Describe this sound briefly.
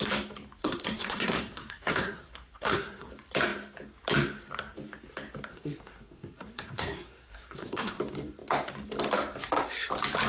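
Speed Stacks plastic sport-stacking cups being stacked up and down at speed on a stacking mat.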